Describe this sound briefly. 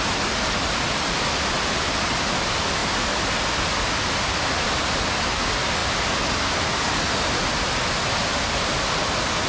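Loud, steady rush of a waterfall's falling water, an even wash of noise with no let-up.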